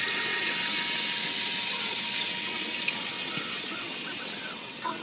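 Small DC motor and propeller of a plastic-bottle model boat running on the water: a steady hiss with a faint whine, slowly fading as the boat moves away.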